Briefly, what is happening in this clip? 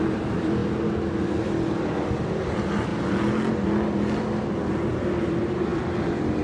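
Several hobby stock race cars' engines running loudly together, their pitch wavering up and down as they circle the track.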